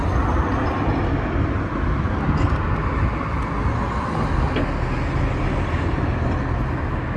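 Steady outdoor background noise, a continuous low rumble with no distinct events.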